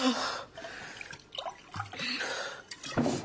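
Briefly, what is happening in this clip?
A drink gulped from a glass and more poured from a bottle into it: several short splashy, hissing bursts of liquid.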